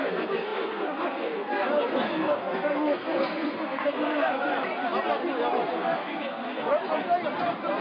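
A crowd of many people talking and shouting at once, a steady din of overlapping voices with no single speaker standing out.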